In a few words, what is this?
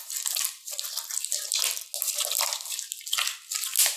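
slime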